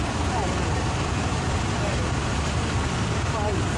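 Steady low rumble of idling vehicles on the street, with faint distant voices talking now and then.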